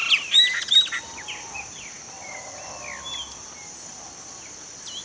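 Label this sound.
songbird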